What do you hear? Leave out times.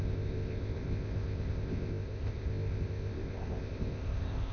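Adventure motorcycle engines running as the bikes ride, under a heavy low wind rumble on the camera microphone.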